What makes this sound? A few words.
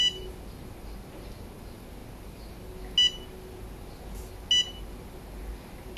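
touchscreen beep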